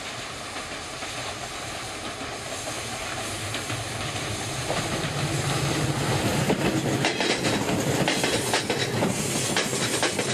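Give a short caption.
JR 189 series electric train passing: its running noise builds as it nears, the wheels clatter over the rail joints in a quick clickety-clack as the cars go by, and the sound fades as the train draws away.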